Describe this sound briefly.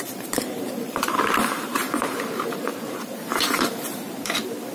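Hard plastic toy guns and an action figure being handled on a tabletop: scattered light clicks and knocks of plastic.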